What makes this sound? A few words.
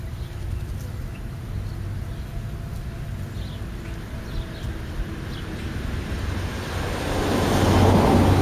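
vehicle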